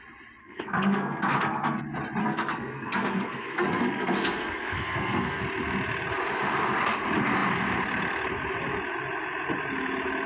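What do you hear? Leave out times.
John Deere 595D wheeled excavator working: its diesel engine runs steadily as the machine swings and digs.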